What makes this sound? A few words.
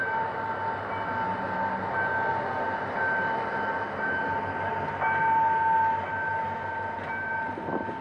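crossing bell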